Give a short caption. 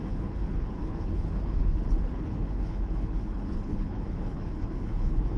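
Steady low rumble of a car driving at highway speed, heard from inside the cabin: engine and tyre noise, with a few faint ticks.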